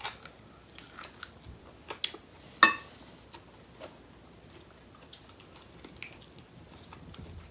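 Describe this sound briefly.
Close-up mouth sounds of people eating by hand: chewing and biting with scattered crisp crunches and sharp clicks.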